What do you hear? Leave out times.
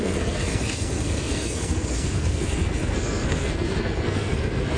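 Norfolk Southern freight cars rolling past, steel wheels running over the rails.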